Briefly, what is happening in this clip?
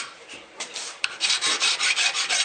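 Hand file scraping rapid back-and-forth strokes across the flat flange of a metal thermostat cover, truing its seating face so the gasket will seal without leaking.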